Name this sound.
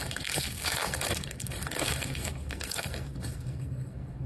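card pack wrapper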